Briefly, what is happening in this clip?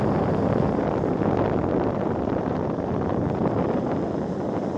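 Steady rushing of muddy floodwater flowing across fields, mixed with wind buffeting the phone's microphone.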